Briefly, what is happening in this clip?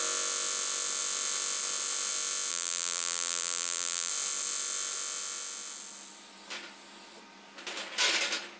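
AC TIG welding arc on aluminium.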